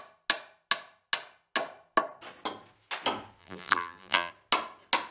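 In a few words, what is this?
hammer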